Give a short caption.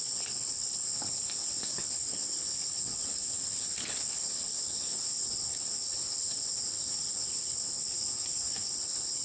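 Steady, high-pitched insect chorus, with a few short clicks and snaps scattered through it.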